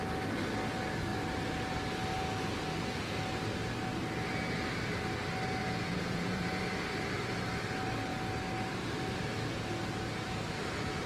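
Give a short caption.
Steady background hum and hiss with a thin, steady high whine; no distinct events.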